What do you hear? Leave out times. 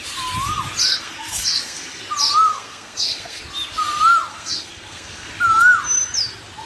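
Asian koel calling.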